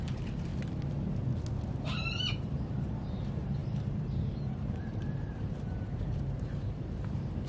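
A kitten gives one short, high, wavering meow about two seconds in, over a steady low background hum.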